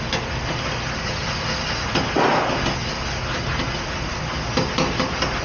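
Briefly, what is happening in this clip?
Commercial pre-rinse sprayer blasting water over a pile of stainless steel cutlery on a steel counter, with the metal clattering. The spray cuts off briefly a few times. A steady low hum runs underneath.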